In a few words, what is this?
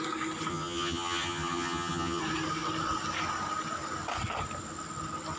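motor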